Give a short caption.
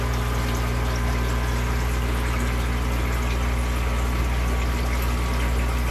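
Aquarium filter running: water steadily pouring and trickling into the tank over a low, steady hum from the pump.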